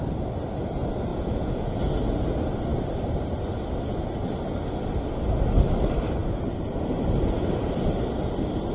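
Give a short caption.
Ocean surf washing and breaking around sea rocks, mixed with wind buffeting the microphone.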